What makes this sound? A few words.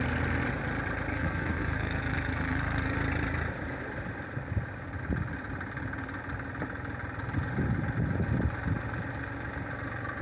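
tractor engine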